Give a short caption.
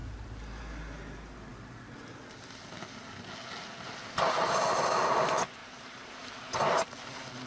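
Knocks, clicks and scrapes of a long telescopic insecticide lance being worked up through roof timbers and into an Asian hornet nest.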